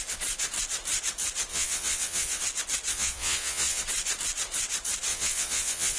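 Rapid, even back-and-forth scrubbing strokes, about six a second, as parts of a field-stripped Girsan MC9 9mm pistol are scrubbed clean by hand.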